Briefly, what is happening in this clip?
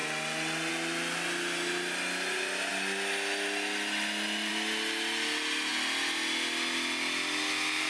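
A 2008 Infiniti G37S's 3.7-litre V6, breathing through Stillen headers, high-flow cats and catback, makes a full-throttle pull on a chassis dyno.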